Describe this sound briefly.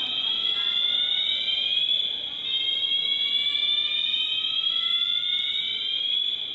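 Building fire alarm sounding an evacuation signal.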